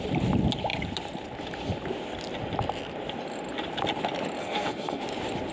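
Steady hiss of wind and lapping sea water, with low rumbles from wind on the microphone. Scattered sharp clicks and rubs come from a spinning reel and knitted gloves handled right by the microphone during a stop-and-go retrieve.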